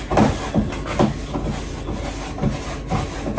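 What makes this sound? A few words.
spoon stirring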